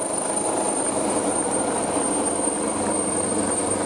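Helicopter hovering low during a winch rescue, its rotor chop and engine running steadily with a thin high whine over them.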